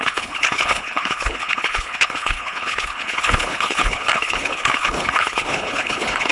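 Horses galloping through shallow water on wet sand: a regular thud of hooves about twice a second under a constant crackling, spattering splash of water.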